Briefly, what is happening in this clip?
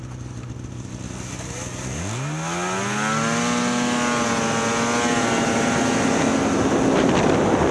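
Snowmobile engine idling with a steady hum.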